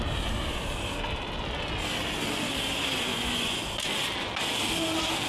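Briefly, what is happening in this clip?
Mountain bike rolling on a wet road, a steady tyre hiss.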